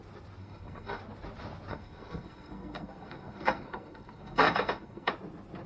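Rummaging through a packaging box for loose nuts and washers: faint rustling and handling noises with scattered clicks, and a quick run of clicks, the loudest, about four seconds in.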